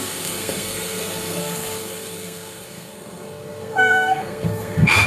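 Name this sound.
cat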